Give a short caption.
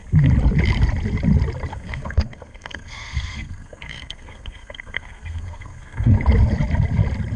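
Scuba diver's regulator breathing underwater.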